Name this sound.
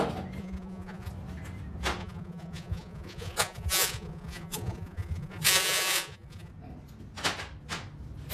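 power tool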